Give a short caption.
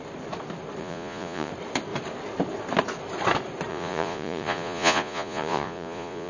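Plastic motorcycle fairing panel and its turn-signal housing being handled and worked loose, giving scattered clicks and knocks over a steady hum.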